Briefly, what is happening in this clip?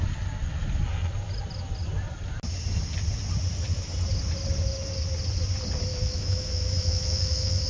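Riding in an open buggy along a road through rice fields: a steady low rumble of wind and motion.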